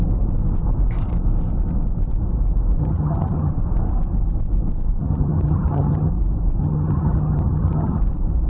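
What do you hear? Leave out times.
Loud, steady low rumble of a car driving along the road, as heard by a dashcam inside the cabin: tyre and road noise coming through the body and windshield.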